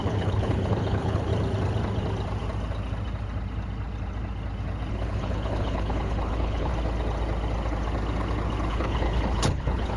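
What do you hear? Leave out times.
Scania P124 truck's 12-litre inline-six diesel engine idling steadily with a deep low rumble.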